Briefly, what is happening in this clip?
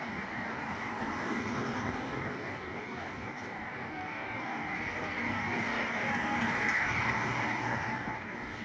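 Heavy trucks driving past on a city street, including a garbage truck and grain trucks towing trailers.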